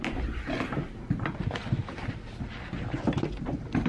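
Packing up a laptop: a zippered laptop case and a bag handled on a wooden desk, with scattered knocks, clicks and rustles at uneven intervals.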